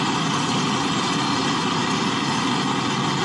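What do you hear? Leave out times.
Gas brazing torch flame burning with a steady hiss as it heats a copper process-pipe joint on a freezer compressor.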